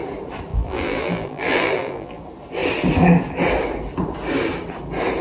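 A person's breathing: a series of short, noisy breaths through the nose and mouth, about one a second.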